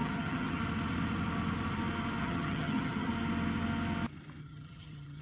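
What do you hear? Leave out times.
Massey Ferguson tractor's diesel engine running as it pulls a slurry tanker.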